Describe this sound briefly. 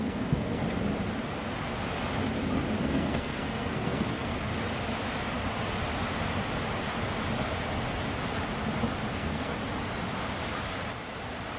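Thunderstorm.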